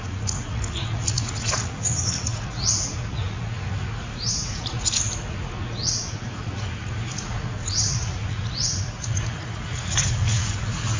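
A bird calling over and over: short, high chirps that drop in pitch, about one a second, over a low steady hum.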